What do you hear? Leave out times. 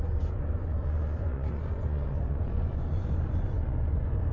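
Mercedes-Benz O 404 coach's 380 hp diesel engine idling steadily, a low even rumble heard from inside the passenger cabin.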